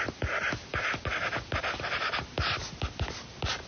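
Stylus writing on a tablet: short scratchy strokes broken by sharp taps as the pen tip touches down and lifts, several a second.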